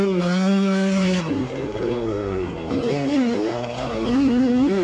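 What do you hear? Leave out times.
1985 Honda CR125's single-cylinder two-stroke engine at race pace.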